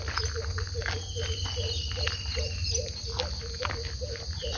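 Outdoor animal sounds: a short low note repeats about two or three times a second over a steady high-pitched insect buzz, with a faint falling whistle about a second in.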